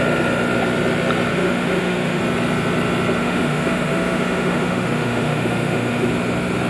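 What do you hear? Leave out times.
Aquarium equipment running: a steady low hum with a faint thin high whine over soft hiss.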